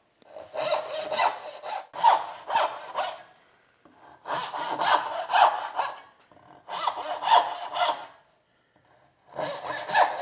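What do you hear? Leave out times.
Brass-backed dovetail backsaw cutting into a wooden board clamped upright in a Moxon vise, in about five short runs of quick, rasping strokes with brief pauses between them.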